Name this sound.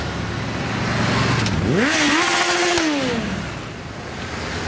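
motorcycle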